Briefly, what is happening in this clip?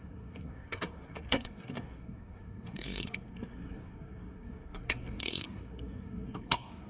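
Torque wrench with a socket on an extension being worked around a bus axle hub's flange nuts: sharp metal clicks and a few short bursts of ratcheting. Several of the nuts are not holding torque, from stripped studs or nut threads.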